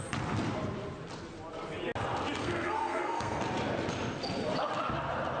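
Basketball game sounds in a gym: the ball bouncing on the hardwood and short high sneaker squeaks, with players' voices echoing in the hall.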